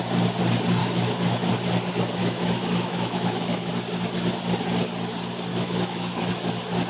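Steady low hum with an even hiss of background room noise, unchanging throughout.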